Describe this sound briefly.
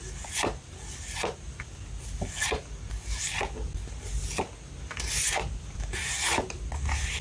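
Paper sticker sheets and cards being shuffled and flipped one by one by hand.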